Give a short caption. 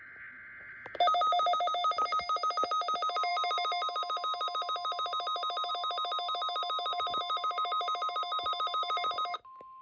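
Midland NOAA weather radio set off by a weekly test broadcast.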